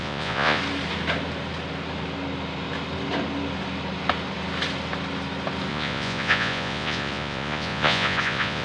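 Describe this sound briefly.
Hitachi hydraulic excavator's diesel engine running steadily, with sharp cracks and snaps of branches and brush breaking as the machine works through vegetation, scattered irregularly throughout.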